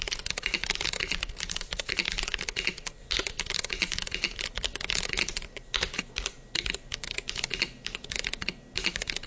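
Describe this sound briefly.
Steady fast typing on a MelGeek Made68 Pro Hall-effect keyboard with Gateron KS-20 Magnetic White switches, aluminium plate and ABS double-shot keycaps: a dense stream of keystroke clacks, with a few short pauses now and then.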